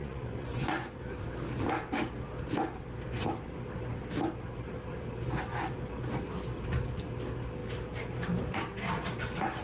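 Chef's knife cutting fresh tomatoes on a plastic cutting board: uneven sharp knocks of the blade striking the board, about a dozen, bunched in the first half and again near the end.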